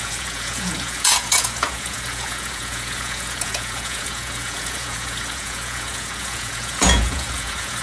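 Salmon fillets frying in a pan of butter, garlic and lemon sauce, with a steady sizzle. Two sharp clicks come about a second in, and a heavier knock near the end.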